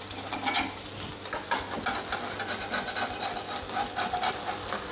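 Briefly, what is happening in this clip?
Beaten egg frying in an oiled flat pan, a steady sizzle.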